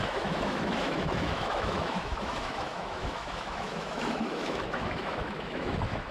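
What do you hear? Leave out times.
Wind buffeting the microphone over small waves washing and splashing against shoreline rocks, in uneven gusts.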